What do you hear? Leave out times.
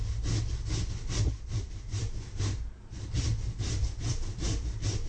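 Raw potato being grated by hand on a flat metal grater propped in a stainless steel bowl.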